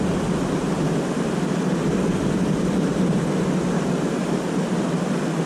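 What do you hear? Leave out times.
A rushing mountain stream: a steady, even rush of water.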